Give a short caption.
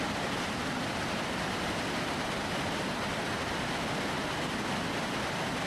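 A large river waterfall in heavy flow: a loud, steady, even rush of falling water with no break or change.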